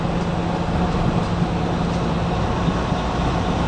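Cab noise of a Freightliner Cascadia semi truck cruising at highway speed on adaptive cruise control: a steady low engine hum under road and tyre noise.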